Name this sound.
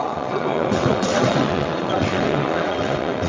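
futsal match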